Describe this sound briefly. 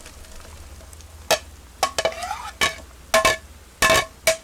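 Sharp metallic clinks, about a dozen irregular taps each with a short ring, as green onions are pushed off a knife blade into a pot of boiling beef and radish soup with chopsticks, over a low steady hiss from the boiling pot.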